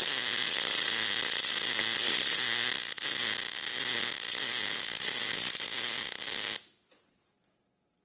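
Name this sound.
MIG welder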